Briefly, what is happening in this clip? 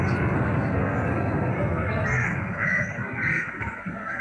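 A bird calling repeatedly.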